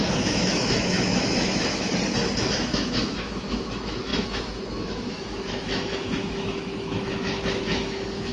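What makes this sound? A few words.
Blu-ray drive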